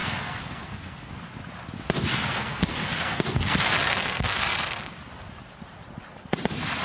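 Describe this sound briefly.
Fireworks display.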